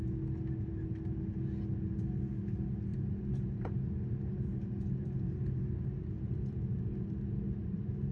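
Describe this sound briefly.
Steady cabin rumble of an Airbus A330 taxiing, heard from inside the cabin.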